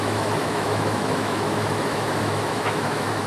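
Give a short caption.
Steady hum of running machinery.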